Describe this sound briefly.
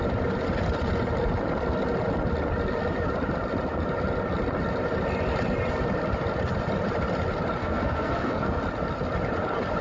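Steady engine and road noise of a moving vehicle, heard from on board.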